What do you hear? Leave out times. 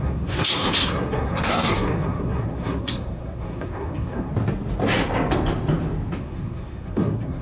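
Metal clanks, knocks and scraping from the folding deck mechanism of an Edwards livestock trailer being worked by hand, a handle and catch on the deck support moved, with irregular clunks that ring briefly.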